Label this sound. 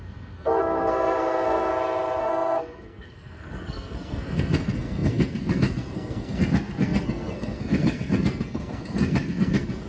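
passenger train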